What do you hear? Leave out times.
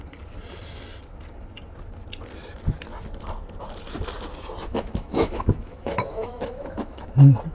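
Chewing and crunching of freshly made napa cabbage kimchi with rice: many small crisp crunches and wet mouth sounds.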